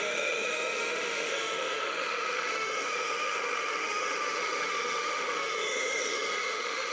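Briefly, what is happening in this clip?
Radio-controlled scale model trucks running steadily with an engine-like sound, its pitch shifting slightly as they move.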